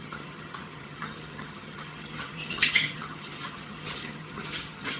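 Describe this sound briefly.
Room noise.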